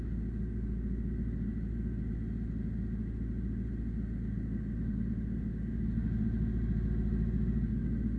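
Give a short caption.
Ursus C-355 tractor's four-cylinder diesel engine running steadily under load while pulling a two-furrow plough through hard ground, heard from inside the cab.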